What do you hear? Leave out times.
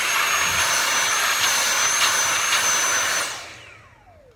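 Cordless Dyson handheld vacuum running with a steady high whine over the rush of its airflow.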